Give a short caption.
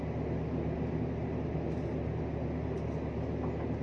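Steady low drone of a large ship's engines and machinery, running evenly without change.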